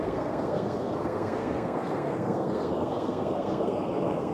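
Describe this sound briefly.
Gas blowtorch flame running with a steady roaring hiss as it scorches carved wood.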